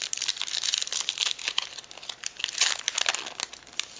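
Foil wrapper of a Pokémon trading card booster pack crinkling as it is torn open by hand: a dense, continuous run of sharp crackles with a few louder peaks.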